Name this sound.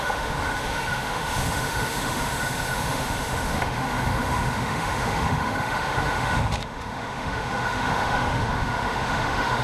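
wind noise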